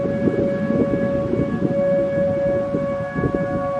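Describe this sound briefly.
Federal Signal Modulator 4016 outdoor warning siren sounding a steady dual-tone Alert, held at one pitch without rising or falling, during its weekly test.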